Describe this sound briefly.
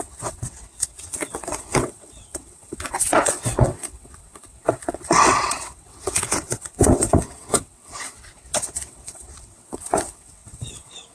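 Irregular small clicks, taps and scrapes from a plastic pry tool and gloved fingers working a rubber dust boot into place on a cast dual-piston brake caliper, with a louder knock now and then.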